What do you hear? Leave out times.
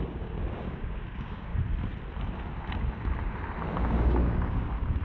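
Inline skate wheels rolling over paving with a steady rumbling hiss and a few brief clicks, with wind buffeting the microphone.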